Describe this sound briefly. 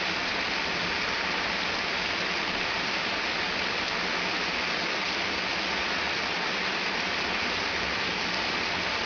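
Heavy thunderstorm rain pouring down, a loud, even hiss that never lets up.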